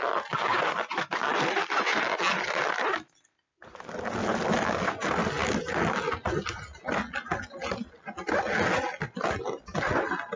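Hands twisting small latex balloons and pressing them in among foil balloons: rubbery rubbing, squeaking and crinkling in quick, irregular scrapes, with a brief break about three seconds in.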